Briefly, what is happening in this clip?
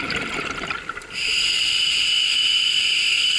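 Scuba diver breathing through a regulator: a steady hiss of air drawn through the demand valve alternating with a rush of exhaled bubbles, about four breaths, with short quiet pauses between them.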